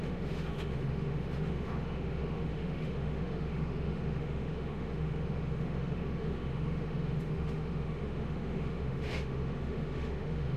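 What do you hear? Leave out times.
A steady low hum, with a few faint clicks of eating.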